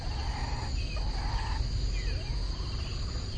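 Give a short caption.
Red junglefowl calling several times over a steady high-pitched insect drone.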